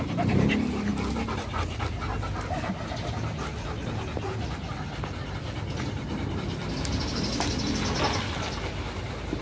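Several golden retrievers and a black dog panting steadily, tired out from the walk.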